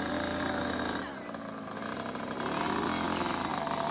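Engine of a children's mini motocross bike running, its revs dropping a little over half a second in and climbing again about two and a half seconds in.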